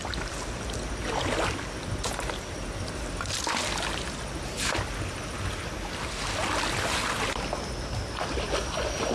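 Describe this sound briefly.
Stream water sloshing and splashing as a woven bamboo basket is dipped and lifted in the shallows, water draining out through the weave.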